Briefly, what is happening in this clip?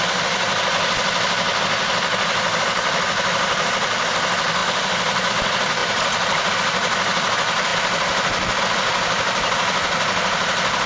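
Metal lathe running steadily in a machine shop: an even mechanical whir and hiss that holds one level throughout.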